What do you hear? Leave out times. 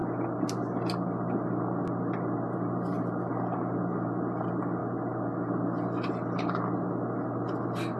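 Steady low background hum with a few faint scattered clicks.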